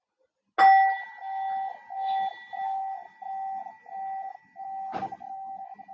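A singing bowl struck once, ringing with a steady pulsing warble, then struck again about four seconds later and left to ring on. It sounds the close of the class's final relaxation.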